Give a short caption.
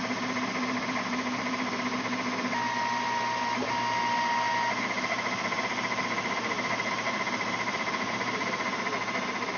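CNC laser engraver running a grayscale raster engrave: the stepper motors hum and whine as the laser head scans back and forth.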